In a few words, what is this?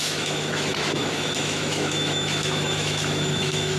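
water hose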